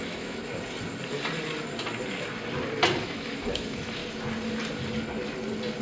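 Wet smearing and rustling of thick black liquid being spread by hand over a plastic tarpaulin, with a few light clicks and one sharp tap about two and a half seconds in.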